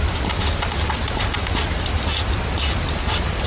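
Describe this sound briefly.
A hedgehog stirring in its dry straw nest.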